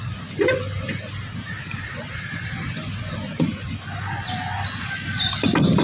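A rusty rear brake drum on a Bajaj RE auto-rickshaw is pulled off its hub: a sharp metal click about three and a half seconds in, then two louder scraping sounds near the end as the drum comes free. Birds chirp faintly throughout.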